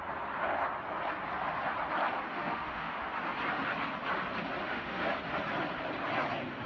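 MiG-29UB jet fighter's twin turbofan engines passing overhead: a steady, rushing jet noise with uneven surges in level.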